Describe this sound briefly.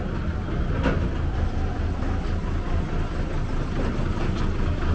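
Engine of a flatbed truck running steadily with a low hum. It grows louder.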